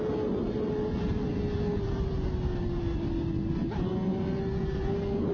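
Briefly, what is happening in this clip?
Sport motorcycle engine running at high revs at speed, with a constant rush of wind.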